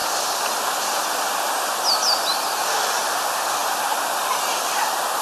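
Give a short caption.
Small birds giving short, high chirps.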